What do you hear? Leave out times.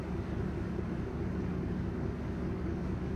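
Engines of an icebreaking sightseeing ship running with a steady low drone, over the rushing hiss of the churned wake through drift ice.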